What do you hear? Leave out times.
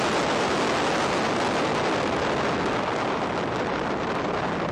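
Factory Five Cobra replica race car's V8 running hard, heard onboard at racing speed, buried in heavy wind rush on the microphone.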